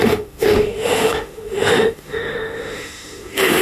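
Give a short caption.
Kitten sniffing at a sisal scratching post: faint scattered sniffs.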